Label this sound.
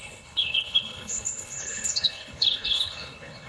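bird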